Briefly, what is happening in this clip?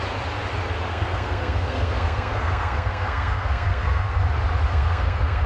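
Rolls-Royce Trent 1000 turbofans of a Boeing 787 Dreamliner running as the airliner rolls along the runway.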